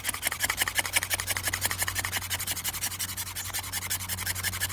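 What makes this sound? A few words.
knife scraping wood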